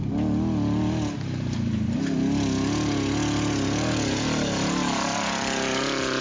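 Off-road race vehicle's engine running hard, its pitch wavering up and down over a steady rushing noise, stopping abruptly at the end.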